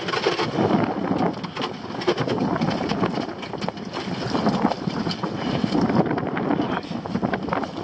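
Wind buffeting the microphone on an open boat at sea, with short knocks and rattles from lobster pots and rope being handled against the boat's side.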